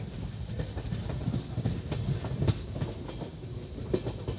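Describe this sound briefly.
Train running on the rails, heard from on board: a steady low rumble with irregular clicks and knocks of the wheels over the track.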